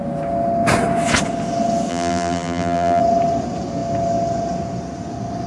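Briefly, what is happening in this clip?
Walking indoors on a hard floor while carrying a phone: a steady hum runs under soft handling and footstep noise.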